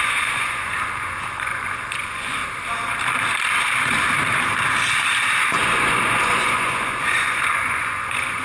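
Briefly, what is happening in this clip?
Hockey skates scraping and swishing on the ice, swelling and fading as skaters move, with several sharp cracks of sticks shooting pucks and pucks striking the goaltender's pads.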